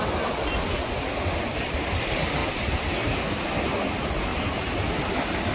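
Sea waves washing steadily onto the shore, mixed with wind rumbling on the microphone.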